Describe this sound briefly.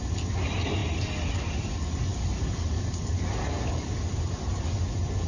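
Jacuzzi jets churning the water: a steady bubbling rush over a low, even hum, with occasional small splashes.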